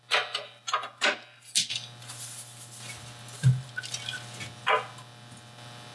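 Plastic snap clips of a Logitech Revue's case clicking and cracking as the shell is pried apart by hand: about six sharp snaps, the loudest near three and a half and four and a half seconds in, over a steady low hum.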